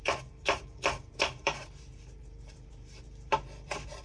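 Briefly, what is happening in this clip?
Chef's knife slicing small sweet peppers on a bamboo cutting board: runs of quick strokes with the blade knocking on the wood, broken by pauses.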